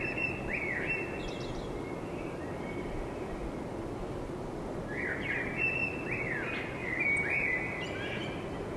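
A songbird singing two phrases of quick notes that rise and fall in pitch, the first right at the start and the second about halfway through, over a steady background hiss.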